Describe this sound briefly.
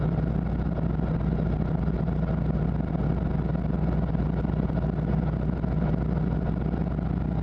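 De Havilland Beaver floatplane's engine and propeller running steadily at low power as the plane taxis on the water, heard from inside the cockpit.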